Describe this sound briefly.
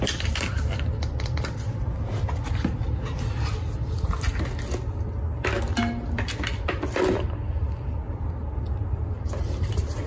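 Handling noise from an old engine wiring harness being moved about on a floor mat: rustling with a few sharp clicks and knocks.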